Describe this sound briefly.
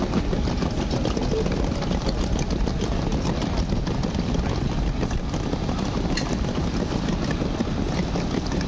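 Outdoor city street ambience: a steady low rumble, likely engines and traffic, with faint scattered clicks.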